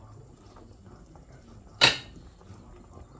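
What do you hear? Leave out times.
Pot of vegetable soup simmering faintly on the stove, a soft bubbling with the odd drip.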